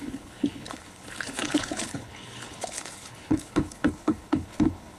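Wooden paddle stirring a thick all-grain oatmeal stout mash in a cooler mash tun, with wet sloshing. Boiling water has just been stirred in to raise the mash temperature. Near the end comes a quick run of about eight knocks, about four a second.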